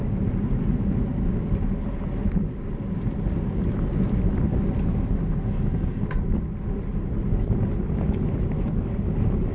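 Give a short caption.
Wind rushing over a bike-mounted action camera's microphone at race speed, a steady low rumble with road and tyre noise.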